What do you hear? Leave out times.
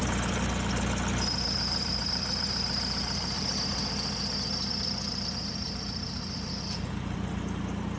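Tuned Toyota Hilux Vigo turbo-diesel engine idling steadily with its non-VNT turbo.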